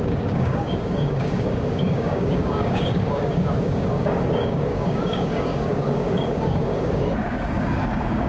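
Subway train's steady rumble, with short high-pitched chirps every second or so.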